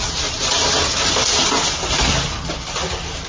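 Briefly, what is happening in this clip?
Irregular knocks, clicks and rustling as supplies are handled and put away inside a food trailer.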